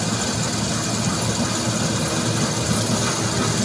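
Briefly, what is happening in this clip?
Combine harvester and tractor running steadily together as the combine harvests and unloads grain on the move into the tractor's trailer. The drone grows slightly louder as the machines come closer.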